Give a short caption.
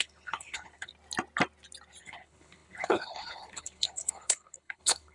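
Close-up mukbang eating sounds: wet chewing of fish head curry and rice.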